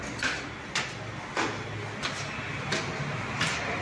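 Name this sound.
taps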